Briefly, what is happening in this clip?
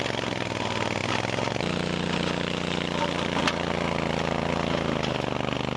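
Tracked remote-control brush mower with a Honda iGXV800 V-twin petrol engine running hard while its rotary blade cuts into gorse.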